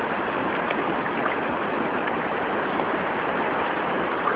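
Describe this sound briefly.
Steady rush of river water, with a few faint small splashes.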